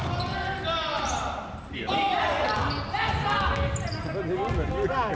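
Basketball game on a wooden gym court: the ball bouncing with short sharp knocks, amid players' and spectators' voices calling out, echoing in the hall.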